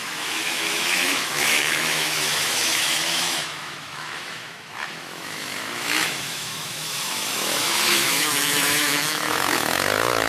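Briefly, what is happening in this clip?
Motocross dirt bikes racing through a dirt corner: several engines rev up and down as the bikes pass close by, throttling hard out of the turn and throwing dirt.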